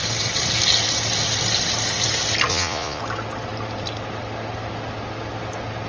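Water running from a tap for about three seconds, then shut off, with a few light clinks as it stops. This is the water being drawn to heat after the hot water supply has cut out.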